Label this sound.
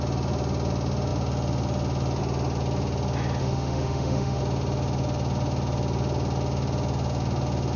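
washing machine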